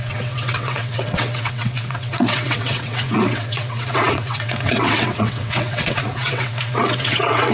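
A litter of three-and-a-half-week-old puppies making small grunts and squeaks as they scuffle about together, over a steady low hum. The loudest squeak comes near the end.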